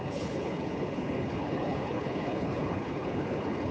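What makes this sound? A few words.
train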